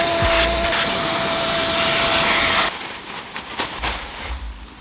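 Vacuum cleaner running, its hose sucking over the carpet of a car's footwell, with a steady motor whine. It stops about three seconds in, leaving quieter handling noise with a few soft knocks.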